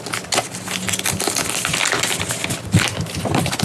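Plastic binder sleeves crinkling and rustling as large photo postcards are slid into a one-pocket page and pressed flat by hand, with a sharper tap about three seconds in.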